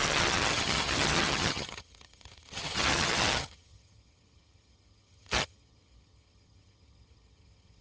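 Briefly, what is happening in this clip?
Radio static from an analog FPV video receiver.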